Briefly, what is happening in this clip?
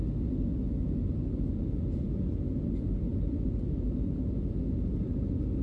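Steady low drone of jet engines and rushing air inside the cabin of an Airbus A320neo during its climb after takeoff, heard from a window seat by the wing.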